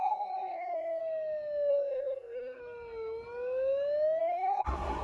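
A siren wailing: one slow tone sliding down over about three and a half seconds, then rising again, with almost no crowd noise behind it. About four and a half seconds in, crowd noise cuts back in under another falling siren tone.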